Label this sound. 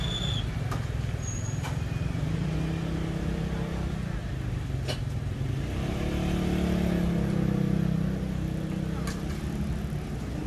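vehicle engine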